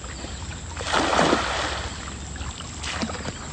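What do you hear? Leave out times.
Water sloshing and splashing around legs wading in a shallow, muddy river.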